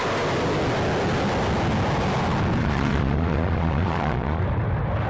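Loud jet noise from a Eurofighter Typhoon's two EJ200 turbofan engines as the jet flies past and pulls up into a steep climb. The high hiss falls away about three seconds in, leaving a deep rumble.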